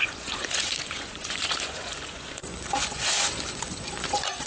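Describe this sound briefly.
Wet hands rubbing and scraping over the skin and flesh of a large catfish as it is cleaned.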